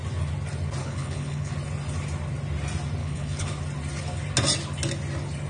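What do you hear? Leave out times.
A slotted metal spatula scraping and knocking against a wok as stir-fried shrimp is scooped out onto a plate.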